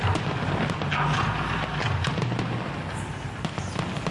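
Fireworks display: aerial shells bursting overhead in a string of sharp bangs and crackles at irregular intervals, over a steady low hum.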